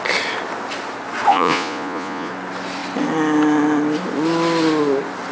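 A built-in refrigerator's door is pulled open, with a short rustle near the start and a louder swish about one and a half seconds in. Then a voice hums a held note followed by a bending one, for about two seconds.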